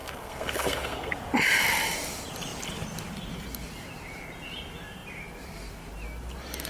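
A hooked carp splashing once at the surface about one and a half seconds in, a sudden splash that dies away within a second, with a smaller splash just before it. Faint bird chirps follow over otherwise quiet surroundings.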